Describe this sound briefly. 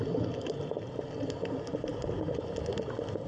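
Muffled underwater water noise, a low rushing and gurgling, as picked up by a camera under the sea. It shifts abruptly in level and texture several times.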